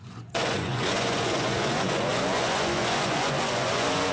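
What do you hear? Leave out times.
Big-engined drag race cars running loud.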